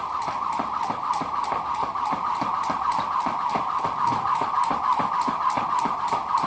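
Jump rope skipping, its rope slapping the ground in a steady rhythm of about three to four strikes a second, over a continuous background noise.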